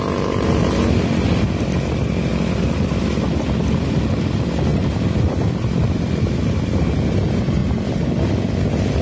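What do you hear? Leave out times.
Motorcycle engine running steadily at riding speed, heard from on board the bike, with wind rushing over the microphone.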